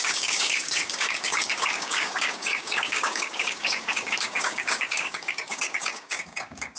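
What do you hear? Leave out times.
An audience applauding.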